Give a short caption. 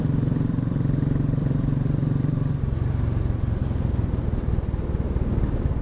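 Royal Enfield motorcycle engine running under way, heard from the rider's seat with wind noise.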